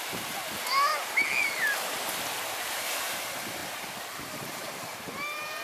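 Small waves washing onto a sandy beach, a steady surf hiss. A child's high voice calls out about half a second in and again near the end.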